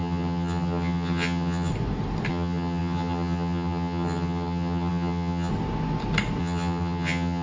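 Scattered, irregular clicks of a computer mouse and keyboard, some in quick pairs, over a faint steady electrical hum with a thin tone.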